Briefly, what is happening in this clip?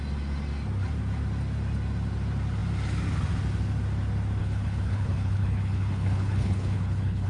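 CNG autorickshaw's single-cylinder engine running under way, heard from the passenger seat in the open cabin as a steady low drone.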